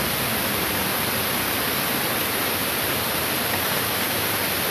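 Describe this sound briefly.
Steady, even hiss of background noise throughout, with a faint voice in the background.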